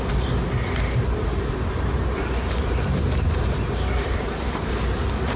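Honeybees buzzing steadily around a nuc hive.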